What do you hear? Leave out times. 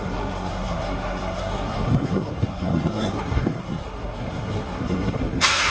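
Class 218 diesel-hydraulic locomotive's V12 diesel engine running at low revs while shunting slowly.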